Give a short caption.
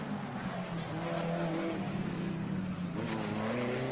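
Rally car engine revving hard.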